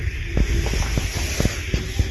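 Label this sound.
handling noise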